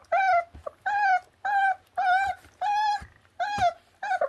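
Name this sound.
puppy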